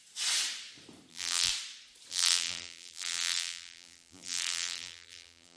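Straw hand broom sweeping a wet concrete floor: swishing strokes, about one a second.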